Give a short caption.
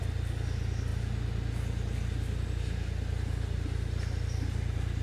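A steady low rumble, even throughout, with a few faint short chirps and ticks above it.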